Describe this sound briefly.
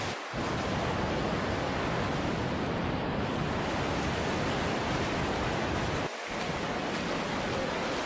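Steady rushing roar of waterfalls and fast-flowing water, even and unbroken except for three very brief drops where the recording cuts.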